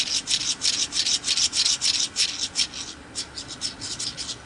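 Small freshly assembled model steam engine turned over by hand: its brass cylinder and piston rub and slide in a quick, even run of short strokes, several a second, which slow and thin out after about three seconds and stop shortly before the end.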